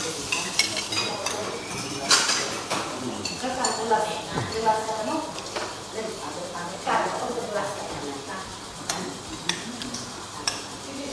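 Cutlery clinking and scraping on plates and bowls as people eat, a scatter of short sharp clicks, with low voices in the background.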